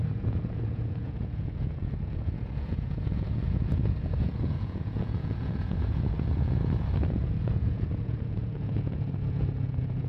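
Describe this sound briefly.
Kawasaki ER-6n's 649 cc parallel-twin engine running as the motorcycle is ridden along, heard from a phone mounted on the bike.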